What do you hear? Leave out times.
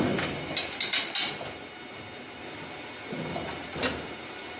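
Wrench clinking and scraping on the bolts and metal case of a vintage Ski-Doo Rotax engine as the bolts are tightened.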